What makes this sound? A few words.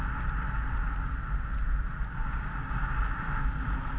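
skiing wind noise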